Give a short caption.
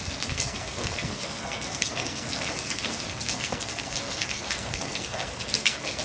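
Steady rain falling, with many separate drops ticking on hard surfaces.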